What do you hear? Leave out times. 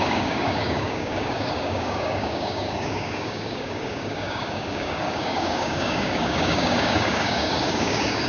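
Double-stack intermodal well cars rolling past on welded rail: a steady rumble and rattle of wheels and couplings, with faint high wheel squeal at times.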